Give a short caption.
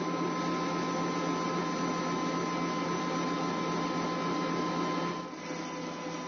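Electric stand mixer running steadily, its wire whisks beating thick divinity candy until it loses its gloss, with a steady motor whine.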